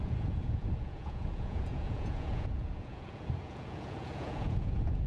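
Steady low rumble under a rushing, wind-like noise, its tone shifting twice partway through.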